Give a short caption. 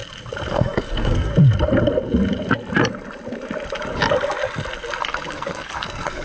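Water heard through an underwater camera during a night spearfishing dive.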